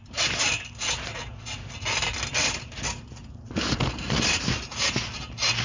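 Child bouncing on a trampoline: a rhythmic series of short rustling, scraping bursts from the mat and springs, about one every half second to second.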